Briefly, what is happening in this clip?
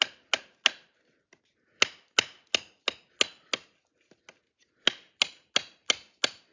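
Spyderco high impact ceramic Mule Team blade, used bare without a handle, chopping into a piece of hard wood.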